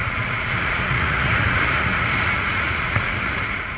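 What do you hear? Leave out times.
Wind rushing over the camera of a paraglider in flight. It swells and eases with the airflow.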